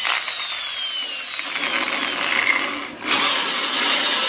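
Electric drill boring holes through the galvanized sheet-steel top of an amplifier case, with a high whine that falls in pitch as the bit cuts. The drilling stops briefly about three seconds in, then starts again on the next hole.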